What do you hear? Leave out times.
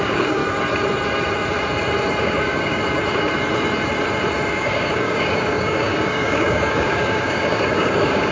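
Sur-Ron X electric dirt bike's motor and drivetrain whining steadily at cruising speed, over the rough rumble of its tyres rolling across grass.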